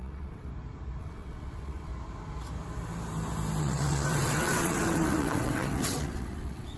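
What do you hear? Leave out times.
A road vehicle passes close by on asphalt: tyre and engine noise swells, peaks with a slowly falling pitch, and fades, with two sharp clicks at the loudest moment. A steady low rumble runs underneath.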